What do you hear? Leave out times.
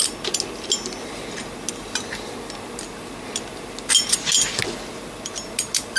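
Light metallic clicks and clinks from the Optimus Polaris stove's burner, pot supports and small metal tool being handled and tightened by hand.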